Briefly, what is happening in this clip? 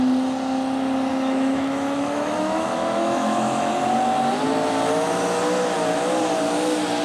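Modified pulling tractor's engine running loud.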